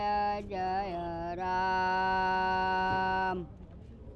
Ram Jhula, ROAD, Rishikesh, Uttarakhand, Inde - Rishikesh - Naga Sadu
Rishikesh - Naga Sadu
13 June 2008, 17:00